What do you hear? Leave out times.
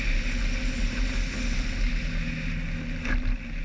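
Engine of a RANS S7 Courier floatplane running at low power as it taxis on the water, the propeller turning slowly. Steady, with small shifts in pitch.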